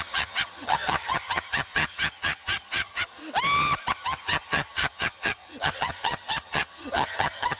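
A man laughing hard into a handheld microphone in rapid, regular bursts, about five a second, with one long high-pitched whoop just before the middle. It is deliberate, all-out laughter held for twenty seconds as a laughter exercise.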